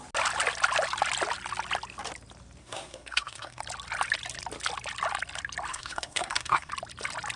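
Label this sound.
water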